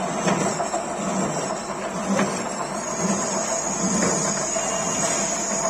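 Horizontal milling machine cutting a slot in a steel bar with a slitting-saw cutter: a steady machining noise with a high whine and a low pulse about once a second.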